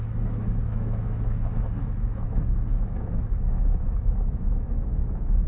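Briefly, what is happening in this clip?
Vehicle driving on a dirt and gravel trail: steady engine and tyre rumble.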